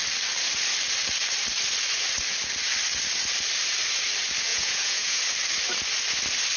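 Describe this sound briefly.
Potatoes and tomatoes frying in hot oil in a kadai.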